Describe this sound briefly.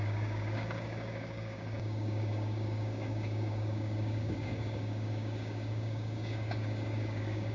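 Diesel engines of a JCB 3DX backhoe loader and nearby Swaraj 735 FE tractors running steadily with a low hum.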